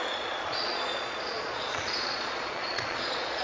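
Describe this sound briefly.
Basketball game sounds on a hardwood gym court: a few scattered thumps of the ball bouncing and short squeaks of sneakers as players run, over the hall's steady noise.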